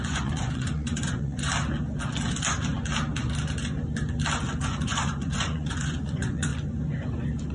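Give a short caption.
Plastic 3x3 Rubik's cube being turned quickly by hand: rapid, irregular clicking and clacking of its layers in short clusters.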